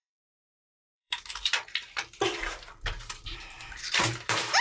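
Rubber water balloon squeaking, its water squelching, as hands squeeze and knead it, starting a little over a second in. Near the end a loud tone starts, sliding down in pitch.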